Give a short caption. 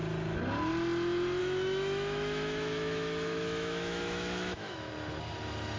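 Chevy SS's V8 pulling hard on a chassis dyno.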